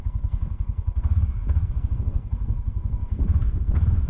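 Arctic Cat Prowler HDX 700 side-by-side's single-cylinder engine running with a steady low pulse, heard from the driver's seat, with the cab clattering and thumping and the engine swelling louder about a second in and again near the end.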